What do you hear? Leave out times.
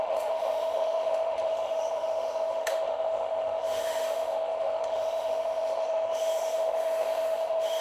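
Huina 1569 RC bulldozer's electric track motors and gearboxes whining steadily as it drives and turns, with a couple of light clicks.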